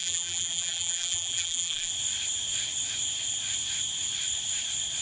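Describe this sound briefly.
Nighttime chorus of calling animals: a high-pitched trill that pulses evenly and keeps going without a break.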